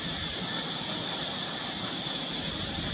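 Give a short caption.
Steady outdoor background noise: an even hiss with a constant high-pitched buzz over a low rumble.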